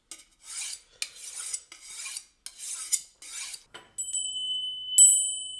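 A steel knife scraped in about seven quick strokes along a sharpening steel. A small brass hand bell then rings: a faint first ring, then a louder strike about a second later that rings on and slowly fades.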